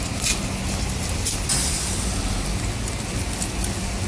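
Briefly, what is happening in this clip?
Octopus, prawns and fish sizzling and crackling on a hot grill as the octopus is brushed with marinade. Scattered sharp pops run throughout.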